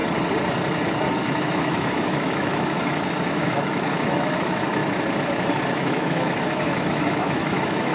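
Fire engine's engine idling steadily: an even, unbroken hum with no changes in pitch or level.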